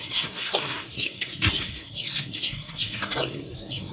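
Birds chirping: a string of short, high calls, each falling in pitch, two or three a second.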